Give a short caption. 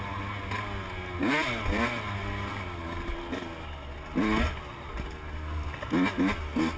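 Yamaha YZ125 two-stroke single-cylinder motocross engine being ridden, its pitch climbing and falling with the throttle.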